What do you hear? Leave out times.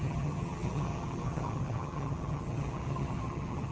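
Wind buffeting the microphone over surf breaking and washing around the rocks of a jetty, a steady rushing noise.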